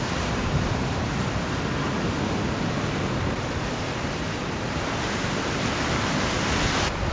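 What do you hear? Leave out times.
Ocean surf and wind: a steady rushing hiss with wind rumbling on the microphone.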